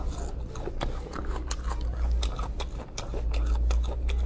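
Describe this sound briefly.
Close-miked chewing and biting of a chewy strip of spicy braised beef skin.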